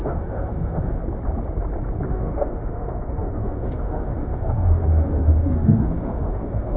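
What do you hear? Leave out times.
Underwater ambience.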